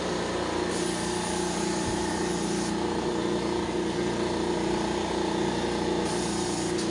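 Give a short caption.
Carpet-cleaning extraction machine running steadily as its wand sucks water back out of the carpet.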